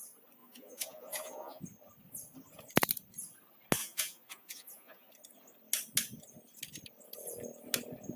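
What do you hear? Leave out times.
Irregular sharp metallic clicks and clinks from a long torque wrench and 19 mm socket tightening the crankshaft bearing-cap bolts of a Perkins 152 diesel engine block to 100 pounds.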